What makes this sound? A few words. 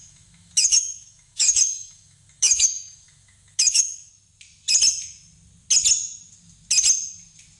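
lovebird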